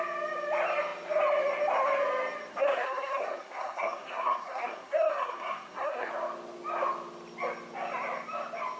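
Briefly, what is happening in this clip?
A pack of rabbit-hunting dogs barking and baying in quick, overlapping voices as they run a rabbit through the brush, the sound of the dogs on the rabbit's track.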